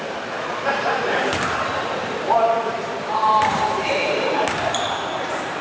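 A basketball bouncing a few times on a hardwood gym floor as a free-throw shooter dribbles before his shot, each bounce a sharp knock with the echo of a large hall, over chatter from voices in the gym.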